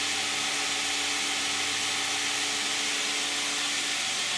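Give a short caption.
2010 Toyota Camry's 3.5-litre V6 idling steadily, heard from in front of the car with the hood closed, which muffles it; it sounds pretty quiet.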